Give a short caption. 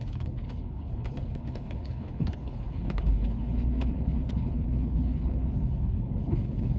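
Inside a moving car: the steady low rumble of engine and tyres.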